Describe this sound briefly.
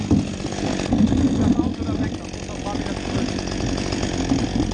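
Chainsaw cutting a felling notch into a tree trunk, revving up and easing off again and again.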